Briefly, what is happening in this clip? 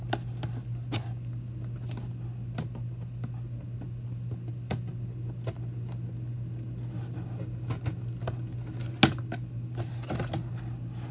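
Scissors snipping at a toy's cardboard-and-plastic packaging, with scattered small clicks, scrapes and crinkling of the box.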